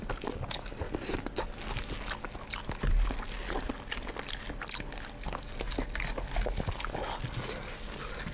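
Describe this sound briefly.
Close-miked eating of braised sheep's head: chewing and biting on the meat, with irregular crunches and clicks, and wet tearing as gloved hands pull the meat apart.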